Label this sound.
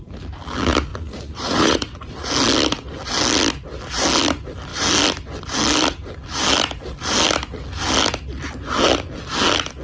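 chewing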